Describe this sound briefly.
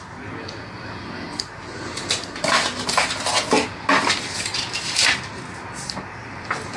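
Hands handling a cardboard box and paper packaging: short rustles, taps and clicks in a few bursts.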